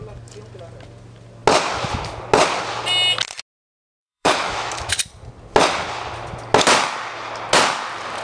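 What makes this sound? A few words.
pistol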